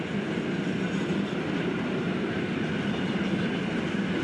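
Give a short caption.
DR class 44 three-cylinder 2-10-0 steam locomotive passing close by.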